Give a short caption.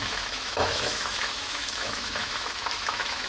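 Chicken pieces sizzling steadily in hot oil in a black iron karahi, fried through and ready to come out.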